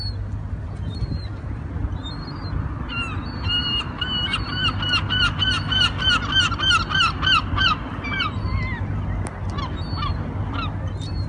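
Gulls calling: a fast run of loud, repeated calls at about three a second lasts some five seconds from about three seconds in, with single calls before and after. A steady low rumble lies underneath.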